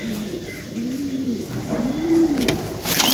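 Racing homer pigeons cooing: two low, rising-and-falling coos. Near the end comes a sudden loud flurry of wings flapping as the birds scatter in the cage.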